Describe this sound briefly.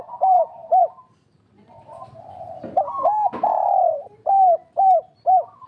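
Spotted dove (tekukur) singing its 'kuk 3' coo over and over.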